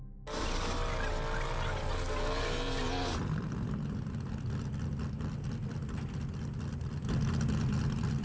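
Vehicle engine noise. First a loud engine with a wavering pitch for about three seconds, then a steadier low engine rumble.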